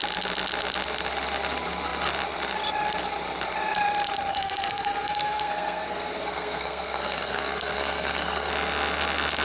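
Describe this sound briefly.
Go-kart engine running steadily under throttle, heard from a camera mounted on the kart, its pitch gliding gently up and down through the corners.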